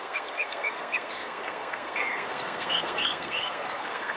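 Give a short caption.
Creek water rushing steadily, with many small birds chirping and calling over it.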